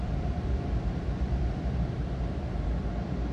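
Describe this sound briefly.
Car wash tunnel air-dryer blowers running, heard from inside the car: a steady loud rushing noise with a faint whine, growing louder as the car moves toward them.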